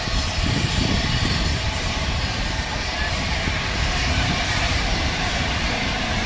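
LNER A4 Pacific steam locomotive running slowly into the station with its train: a steady low rumble that grows a little louder as it nears.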